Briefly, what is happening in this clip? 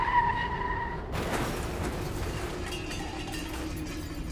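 Car tyres screeching.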